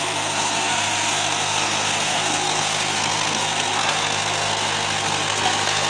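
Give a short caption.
A 1940s Ford tractor's four-cylinder engine running at a steady low speed. It grows slowly louder as the tractor draws near and pulls up close.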